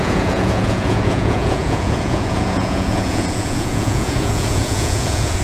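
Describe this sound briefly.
Adelaide Metro diesel railcar running round a tight curve: diesel engine and rolling noise, with wheel squeal from the curve.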